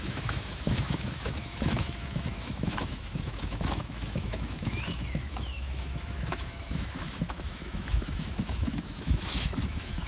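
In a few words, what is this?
footsteps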